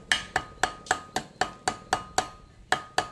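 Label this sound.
hammer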